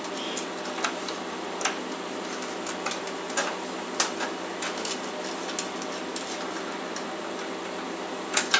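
Irregular clicks and light clatter of power-supply connectors and wiring being handled and plugged into a CD-ROM drive inside a metal desktop computer case, with a pair of sharper clicks near the end. A faint steady hum runs underneath.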